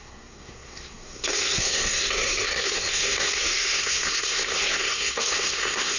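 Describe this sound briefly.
Mustard seeds crackling in hot oil in an aluminium pressure cooker, with scattered sharp pops.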